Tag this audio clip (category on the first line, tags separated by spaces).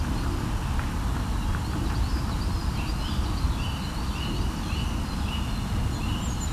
Soundscapes > Nature
field-recording natural-soundscape phenological-recording raspberry-pi soundscape